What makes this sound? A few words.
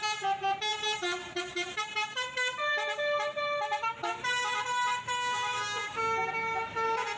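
bus horn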